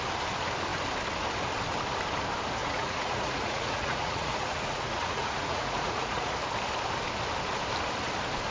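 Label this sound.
stream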